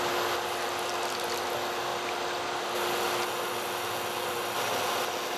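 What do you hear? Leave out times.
Steady mechanical hum with a constant tone over a noisy hiss, like a fan or motor running.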